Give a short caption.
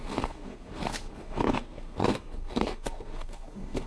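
A person biting into and chewing chunks of crumbly, frosty ice, close-miked. It is a dense run of crackling crunches.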